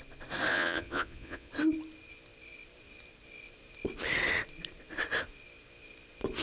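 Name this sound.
breathing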